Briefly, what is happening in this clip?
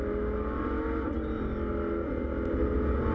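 Lamborghini Gallardo Super Trofeo race car's V10 engine heard from inside the cockpit, running at low revs.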